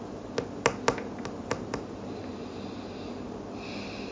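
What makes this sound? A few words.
clicks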